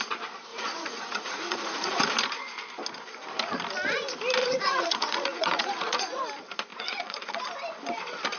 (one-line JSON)
{"title": "Pobalscoil Chorca Dhuibhne, Spa Rd, Dingle, Co. Kerry - Drawing to sound", "date": "2014-10-13 14:00:00", "description": "Collaborative drawing 2nd year students Pobalscoil Chorca Dhuibhne, Dingle, Co. Kerry\nDrawing to sound pencil on paper perspex disc", "latitude": "52.14", "longitude": "-10.27", "altitude": "21", "timezone": "Europe/Dublin"}